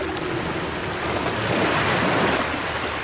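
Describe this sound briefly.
Ocean waves washing in, slowed and heavy with reverb, as the track ends.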